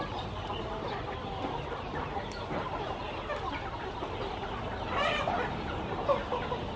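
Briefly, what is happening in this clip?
Chickens clucking in the background, with a few louder clucks scattered through.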